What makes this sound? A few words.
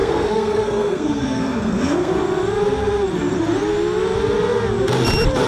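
quadcopter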